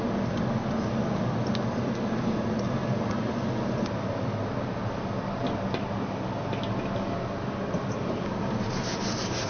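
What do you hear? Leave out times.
Steady low kitchen hum.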